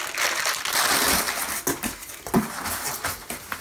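Plastic bubble wrap crinkling and rustling as it is handled, loudest about a second in, with two sharp clicks a little after the middle.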